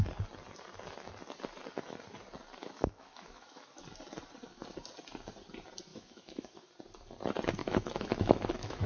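Rain tapping irregularly on an umbrella close to the microphone, with footsteps on wet concrete steps; the tapping gets denser and louder about seven and a half seconds in.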